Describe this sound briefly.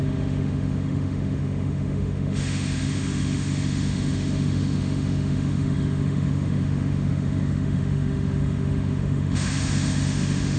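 Oxygen-fed ozone generator equipment running with a steady low mechanical hum.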